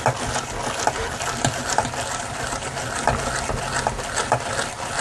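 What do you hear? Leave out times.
Hand-cranked metal cheese mill being turned to force cottage cheese through its grating.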